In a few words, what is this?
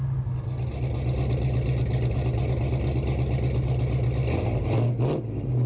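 truck exhaust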